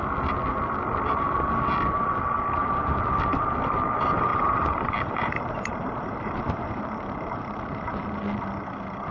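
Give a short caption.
Fat-tire electric bike being ridden: a thin motor whine that slowly rises in pitch, over a steady rushing noise from the tyres and wind, with a few sharp ticks.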